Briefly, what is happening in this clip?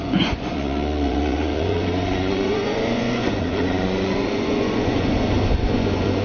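Suzuki GSX-S750 motorcycle's inline-four engine under way.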